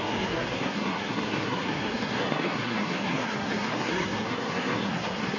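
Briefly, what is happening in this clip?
Long freight train of tank cars and covered wagons rolling past close by: the steady noise of the wagons' wheels running on the rails, loud and even.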